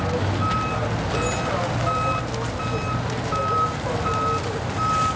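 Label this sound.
reversing alarm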